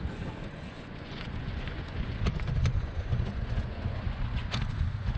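Wind buffeting the microphone of a handlebar-mounted camera on a moving bicycle: a steady low rumble, with a few sharp clicks scattered through it.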